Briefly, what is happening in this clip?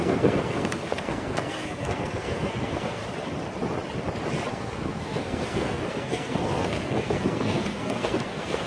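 Wind buffeting the microphone over the steady rush and slap of choppy water against the hull of a small sailboat, a 19-foot O'Day Mariner, with a few sharper splashes of spray at the bow.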